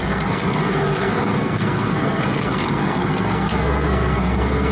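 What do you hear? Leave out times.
Niva driving slowly over a snowy off-road track, heard from inside the cabin.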